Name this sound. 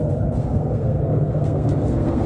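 engine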